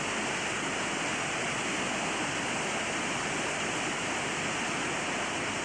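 Steady rushing of flowing floodwater: an even, loud hiss-like noise with no breaks or separate events.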